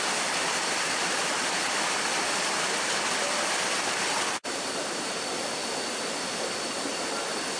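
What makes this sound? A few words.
waterfall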